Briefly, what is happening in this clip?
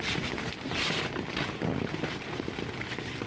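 Rain pattering densely on a nylon tent fly, heard from inside the tent.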